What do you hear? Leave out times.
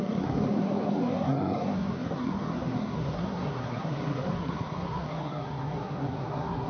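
Diesel engine of a loaded Mitsubishi Fuso Canter dump truck labouring up a hill, its note rising and falling several times.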